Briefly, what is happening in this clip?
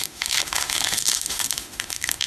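Foil trading-card pack being torn open and unwrapped by hand.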